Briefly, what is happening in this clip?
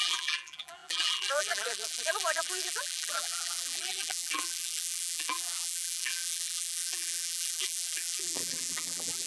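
Sliced onions sizzling as they fry in hot oil in an aluminium pot, stirred with a metal ladle.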